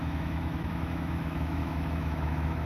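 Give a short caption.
Farm tractors' diesel engines running steadily under load as they drag implements through paddy-field soil.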